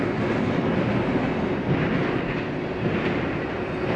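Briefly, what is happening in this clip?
BNSF freight train rolling past: a continuous rumble of the cars, with wheels clacking irregularly over the rail joints and a faint steady hum underneath.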